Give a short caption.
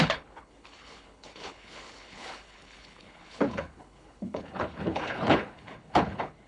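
Rummaging: thunks and knocks as a wooden board, a cabinet and cardboard boxes are moved and searched through. The sounds come in three clusters of handling noise.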